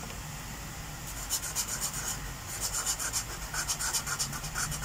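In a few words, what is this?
marker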